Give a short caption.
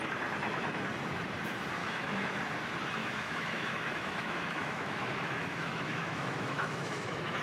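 Container wagons of a long freight train rolling past, steel wheels running on the rails with a clickety-clack. The noise stays steady throughout.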